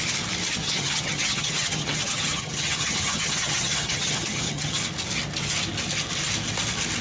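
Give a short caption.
Black pepper grinder twisted by hand, grinding peppercorns without a break: a steady gritty crackle made of many fine rapid clicks.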